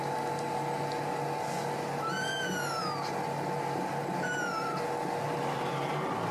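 Young Ragdoll kittens mewing twice, high-pitched: a longer mew that rises and falls about two seconds in, then a shorter falling one about four and a half seconds in, over a steady background hum.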